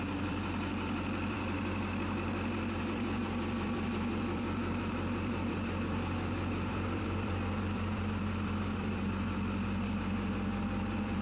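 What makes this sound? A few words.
diesel engine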